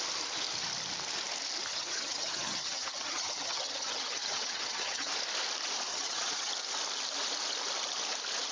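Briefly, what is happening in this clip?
Small, shallow forest stream flowing over stones: a steady, even rush of water.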